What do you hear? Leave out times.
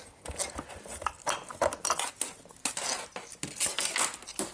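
Clicks, scrapes and light metallic rattling as the toolless chain-adjuster knob is unscrewed from a STIHL MS180C chainsaw and the bar and chain are lifted off.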